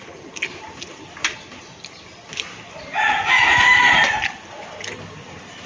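A rooster crowing once, about two and a half seconds in, for about a second and a half. A few faint clicks come before it.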